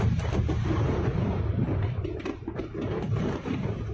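Aerial fireworks bursting in quick succession: a dense run of bangs and crackles over a continuous low rumble.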